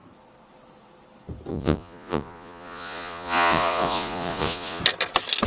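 Handling noises inside a car's cabin as a person moves about in the driver's seat: knocks and clicks from about a second in, a dull thump, about a second of rustling near the middle, then more clicks.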